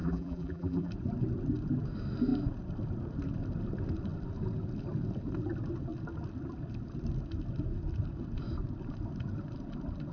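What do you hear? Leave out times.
Underwater ambient noise picked up by a diving camera.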